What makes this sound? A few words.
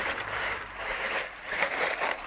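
gravel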